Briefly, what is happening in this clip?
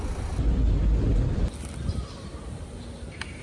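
Minibus ride heard from inside the cabin.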